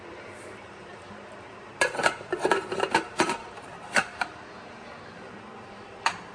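Pressure cooker being closed: a quick run of metallic clinks and clunks as the lid is fitted and locked onto the pot, then a single click later on.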